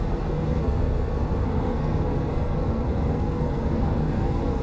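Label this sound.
bus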